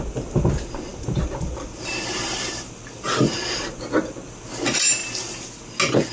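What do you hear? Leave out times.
Metal scraper blade prying and scraping cured resin prints off a resin 3D printer's build plate, where they are held fast. Irregular faint scrapes and clicks.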